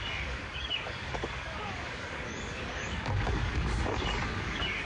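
Outdoor ambience: small birds chirping in short, repeated calls over a steady low rumble, which grows louder about three seconds in.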